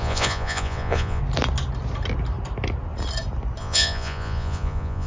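A few light metallic clinks and clicks from tools being handled, one about four seconds in ringing briefly, over a steady low rumble.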